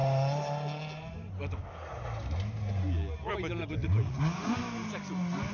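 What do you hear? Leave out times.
Rally car engine revving hard.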